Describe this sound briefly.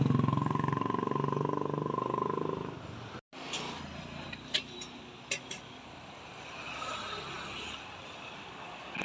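Street traffic.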